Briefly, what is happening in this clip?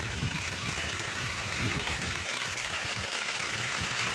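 Heavy rain drumming steadily on an umbrella canopy and the wet ground, an even hiss.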